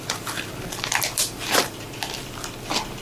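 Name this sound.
slime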